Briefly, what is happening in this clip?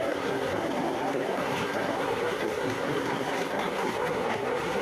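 A diesel freight train passing close by.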